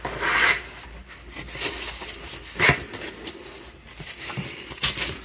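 Sheets of heavy hot-pressed watercolour paper being handled and shuffled: faint rustles, with a light tap about two and a half seconds in.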